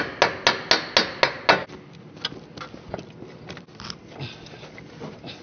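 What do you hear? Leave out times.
Hammer blows on a Mitsubishi Lancer's front steering knuckle.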